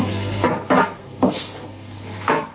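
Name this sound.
wooden floor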